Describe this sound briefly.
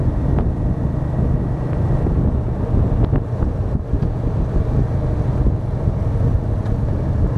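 Honda Deauville 650's V-twin engine running at road speed, with wind rushing over the front-mounted action camera's microphone.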